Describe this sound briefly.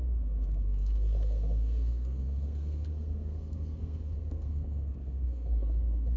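Steady low rumble of a vehicle driving slowly over a rough grass field, heard from inside the cab.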